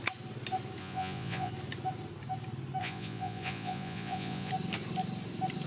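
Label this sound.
repeating pip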